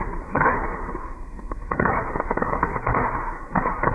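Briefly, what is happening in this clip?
Campfire burning in a metal fire basket, crackling with frequent irregular pops.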